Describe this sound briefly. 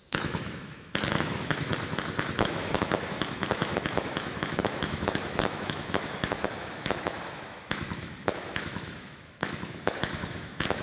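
Consumer firework cake firing a fast, continuous run of shots and bursts.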